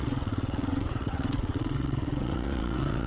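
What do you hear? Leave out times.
KTM dirt bike engine running at low, uneven revs on a trail ride, its pitch wavering up and down as the throttle opens and closes.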